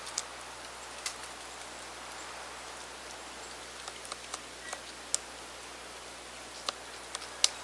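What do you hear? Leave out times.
Black-backed woodpecker pecking at tree bark.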